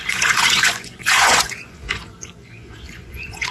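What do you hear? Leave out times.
Water splashing and sloshing as a plastic bucket is dipped into pond water and lifted out, in several bursts.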